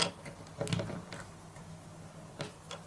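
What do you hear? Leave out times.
Small plastic Lego pieces clicking and tapping as they are handled and pressed together on a wooden tabletop: faint scattered clicks.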